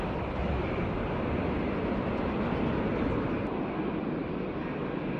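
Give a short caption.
Jet engines of a Raya Airways cargo jet moving along the runway.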